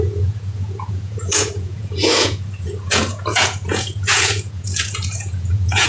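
Fingers kneading and mixing boiled rice with dal on a plate: a run of faint, soft, wet squelches, roughly two a second, over a steady low hum.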